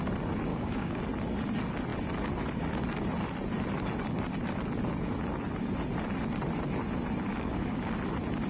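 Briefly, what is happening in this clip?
Moving train heard from an open carriage window: a steady rumble of the train running on the track, mixed with wind buffeting the microphone.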